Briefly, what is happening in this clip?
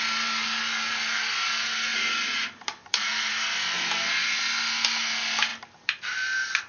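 Tiny electric propeller motors of a 12 cm remote-control toy submarine whirring as it churns through bathtub water.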